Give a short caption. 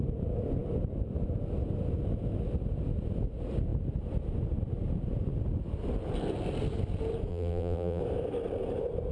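Downhill longboard's urethane wheels rolling fast on asphalt, a steady rushing roar heard from a board-mounted camera.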